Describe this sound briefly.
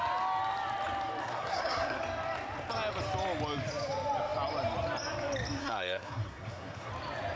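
Game sound in a basketball gym: a basketball bouncing on a hardwood court, with players' and spectators' voices calling out in the echoing hall.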